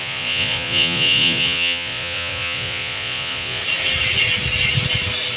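Leather pump cup being twisted onto the threaded stem of a deep-well ejector by hand, grating and scraping in two spells of a second or so each.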